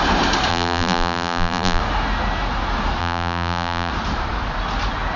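Ride-on miniature railway train running along its raised track, a steady rumble of wheels on rails that fades as it moves away, with a few clicks about a half to one and a half seconds in.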